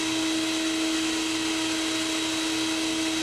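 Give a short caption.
Wood router on a homemade router-lathe copying rig, running with a steady high whine and hiss as it shapes a stick of hardwood.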